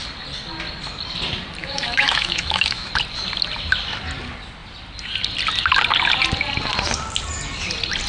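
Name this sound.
water splashing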